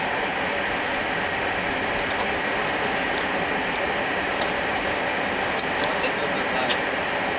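Steady rush of wind and road noise in a moving car, an even noise with no sharp events.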